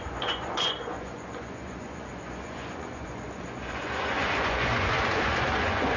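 A few light clinks of ceramic mugs in the first second, then the steady whoosh of an electric fan that grows louder about four seconds in.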